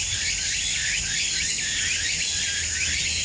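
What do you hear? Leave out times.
A chorus of crickets and other insects chirring, with one steady high trill held throughout and rapid chirping around it.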